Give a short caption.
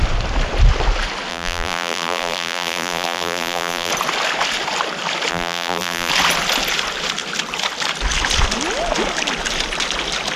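Shallow creek water rippling over sand.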